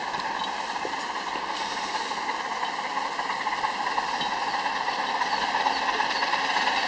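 Battle of Britain class steam locomotive approaching from a distance: a steady rushing train noise that grows slightly louder toward the end.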